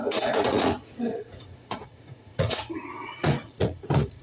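Light metallic clatter and sharp clicks of tools and wires being handled in a baseboard heater's sheet-metal wiring compartment: a quick rattle in the first second, then single clicks spaced about half a second to a second apart.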